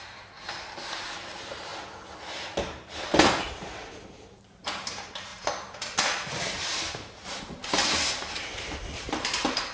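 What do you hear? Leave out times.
Clanks, knocks and scraping of an aluminium solar-panel mounting frame and panel being handled and set in place.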